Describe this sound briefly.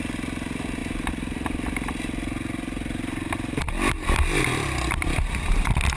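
Dirt bike engine running as it is ridden over bare rock, heard from an onboard camera, with many knocks and thumps from the rough ride.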